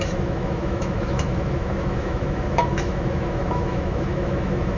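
Steady mechanical drone of a high-powered commercial kitchen burner and ventilation, with a few light metal clinks of a steel ladle against a steel bowl as red chili pepper is stirred up to go into the soup; the sharpest clink comes about two and a half seconds in.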